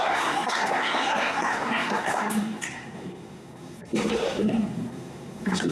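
Audience applauding, the clapping fading away about two and a half to three and a half seconds in.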